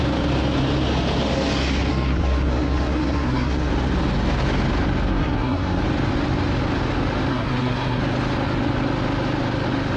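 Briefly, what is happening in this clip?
A vehicle engine running steadily while moving slowly along the road.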